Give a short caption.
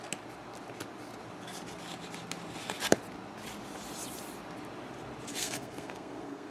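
Paper instruction sheets being handled and turned.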